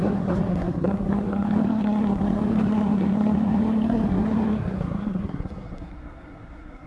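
Honda CG 125 Today's single-cylinder four-stroke motorcycle engine running steadily under way, then easing off about four and a half seconds in and dropping to a much quieter, pulsing idle as the bike slows.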